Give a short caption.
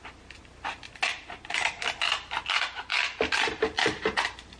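Kitchen shears snipping through the hard shell of a sauced king crab leg.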